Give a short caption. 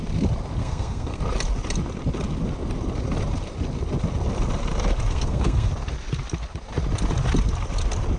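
Downhill mountain bike ridden fast on a dirt trail: a constant rumble of wind buffeting the action camera's microphone, with the tyres on the dirt and frequent sharp clicks and rattles from the bike over the bumps.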